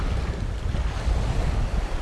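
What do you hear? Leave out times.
Small surf waves washing over the shallows, with gusting wind buffeting the microphone.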